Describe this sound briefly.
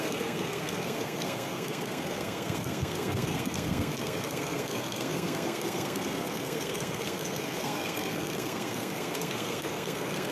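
Heavy rain falling steadily on puddled ground, an even hiss.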